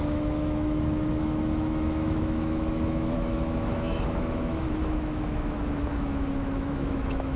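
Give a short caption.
Bajaj Pulsar NS200's single-cylinder engine pulling through the gears.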